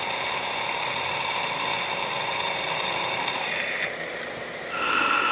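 Milling machine spindle driving a twist drill through a metal jig plate: a steady machine whine of several even tones with cutting noise under it. About four seconds in it drops for a moment, then a louder, higher whine takes over near the end.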